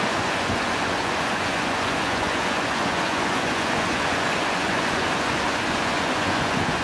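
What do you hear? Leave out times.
Steady rushing of river water pouring over a low rock step into a shallow rocky channel.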